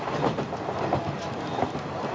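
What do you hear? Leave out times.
KiHa 40 diesel railcar running steadily along the line, its wheels clicking irregularly over the rail joints.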